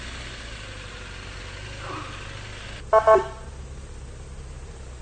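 Vehicle horn tooting twice in quick succession, over the steady low hum of a running engine.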